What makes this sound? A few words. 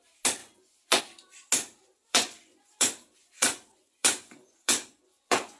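hammer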